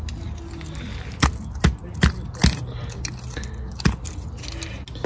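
Sharp metal-on-metal knocks under the car: four strikes a little under half a second apart, then one more about a second and a half later. A tool is being struck against a seized exhaust manifold bolt.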